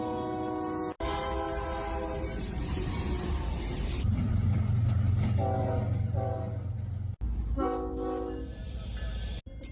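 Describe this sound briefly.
Diesel freight locomotives passing close by, sounding their multi-chime air horns in long and short blasts over the rumble of their engines and rolling freight cars.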